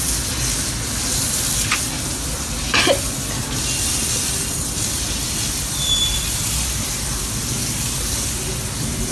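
Juicy orange slices being bitten, chewed and sucked close to the microphone: a wet, crackling hiss with two sharp mouth clicks about one and a half and two and a half seconds in, the second the loudest.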